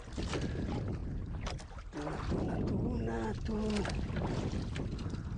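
Wind buffeting the microphone and cloth rubbing against it, a dense steady rumble. A man calls out once in the middle, between about two and three and a half seconds in.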